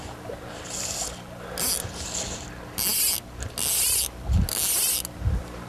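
Click-and-pawl fly reel buzzing as fly line is pulled off it in several short pulls.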